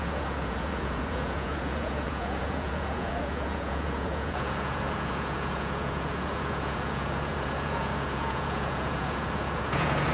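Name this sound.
fire truck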